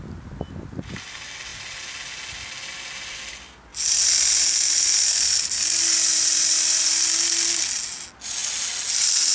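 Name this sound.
RC excavator motor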